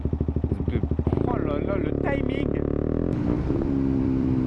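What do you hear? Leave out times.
Single-cylinder engine of a KTM 125 Duke with an Akrapovič exhaust, accelerating and shifting up through the gears: the pitch climbs and drops back with each upshift.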